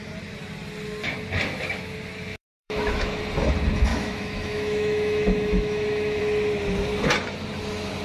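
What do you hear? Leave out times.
Hydraulic excavator's diesel engine running steadily.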